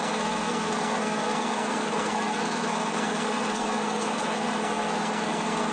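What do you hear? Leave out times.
Home-movie film projector running: a steady, unchanging mechanical hum.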